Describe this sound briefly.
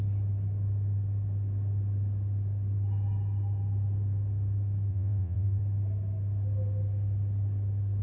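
Steady low hum and rumble inside a Mitsubishi high-rise lift car, unbroken throughout.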